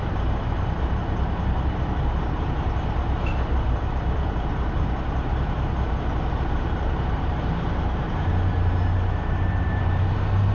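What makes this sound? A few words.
diesel engine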